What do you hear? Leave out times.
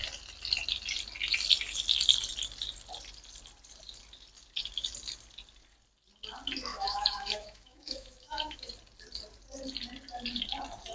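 Breadcrumbed chicken pieces shallow-frying in a pan of hot oil, a steady crackling sizzle, with occasional sharp clicks of the fork and utensil against the pan.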